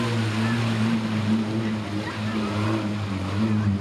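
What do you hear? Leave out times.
Jeep Wrangler engine revving up and down under load as it churns through deep mud, with the tires splashing and throwing mud and water.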